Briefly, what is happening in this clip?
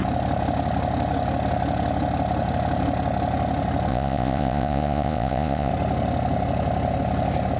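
Dodge 3500 pickup's engine idling steadily.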